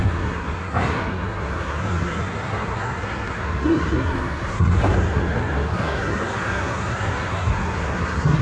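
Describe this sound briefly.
Electric Tamiya TT02 radio-controlled touring cars racing on a carpet track, their motors whining up and down as they accelerate and brake. There are a few sharp knocks and some short repeated beeps.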